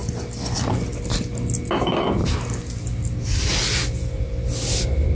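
Golden retriever working a plastic treat puzzle toy: light plastic clicks and clinks as its parts are nosed and pawed, with a louder clatter about one and a half seconds in and two short rushes of noise later on.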